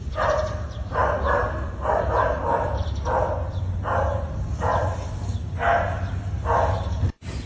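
An animal barking repeatedly, about nine short barks roughly one a second, cut off abruptly near the end.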